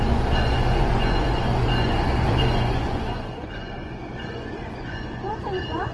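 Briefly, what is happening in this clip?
UP Express diesel multiple-unit train pulling into a station platform.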